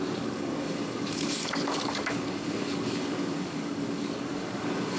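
Swiss 100-franc paper banknote being handled and turned over, giving a cluster of short crackles about one and a half seconds in and a few more near the end, over a steady low hum.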